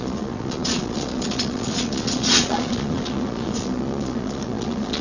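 Soft rustling and scratching of a neoprene-and-nylon posture brace being handled as its Velcro strap end is pressed into place: a few brief scratchy sounds, the clearest about halfway through, over a faint steady hum.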